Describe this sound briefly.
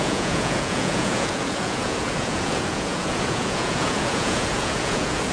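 Sea surf breaking and washing over a rocky shoreline, a steady loud rushing of water.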